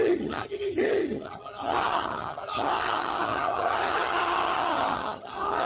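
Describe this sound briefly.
A large massed troop of soldiers shouting a yel-yel, a unit chant, in unison: many male voices bellowing loud rhythmic phrases with brief pauses between them.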